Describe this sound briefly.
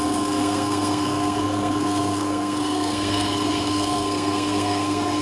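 Small electric woodworking machine running steadily as it spins a little turned wooden knob.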